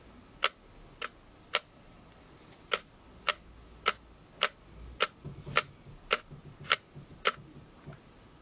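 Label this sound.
taps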